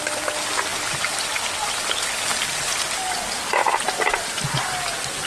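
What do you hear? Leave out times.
Pithas faintly sizzling as they deep-fry in medium-hot vegetable oil in a kadai.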